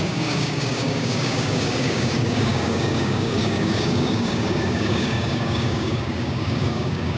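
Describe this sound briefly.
Twin-engine jet airliner's engines at climb power as it pulls away overhead: a loud, steady low rumble.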